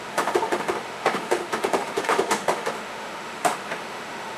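Typing on a laptop keyboard: a quick run of key clicks for about two and a half seconds, then a pause and a single keystroke.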